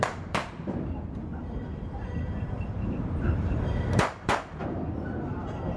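Narrow-gauge passenger train rolling along the track: a steady rumble with two pairs of sharp clacks, about half a second in and again past the middle, as the wheels pass rail joints.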